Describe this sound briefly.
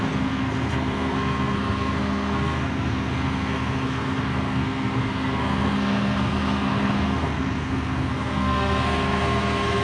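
Hydraulic excavator's diesel engine and hydraulic pumps running steadily as the long-reach demolition boom and shear are worked, a continuous hum with a constant whine.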